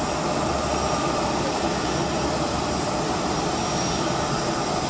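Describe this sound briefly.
Jet airliner engine noise, loud and steady.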